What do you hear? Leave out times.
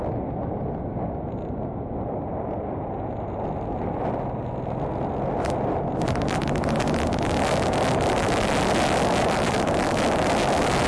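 Honda Deauville NT650V motorcycle's V-twin engine running under way.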